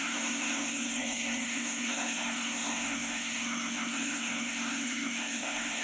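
Gravity-feed spray gun spraying paint onto a wall, a steady hiss of compressed air and atomised paint over a low steady hum.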